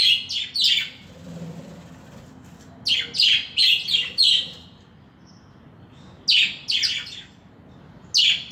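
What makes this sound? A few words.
budgerigar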